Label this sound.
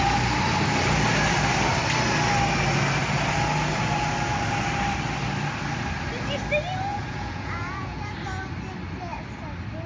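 go-kart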